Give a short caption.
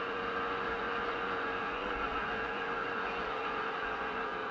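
Jawa 50 racing moped's small two-stroke single-cylinder engine held at steady high revs under the rider, with wind rumble on the microphone.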